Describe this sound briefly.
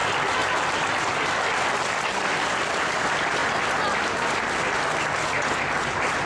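Crowd applauding steadily, with some voices calling out over the clapping.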